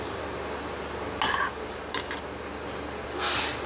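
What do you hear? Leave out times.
Cutlery and dishes handled in a kitchen: irregular sharp clinks and knocks, a dozen or so, with a few longer scraping stretches.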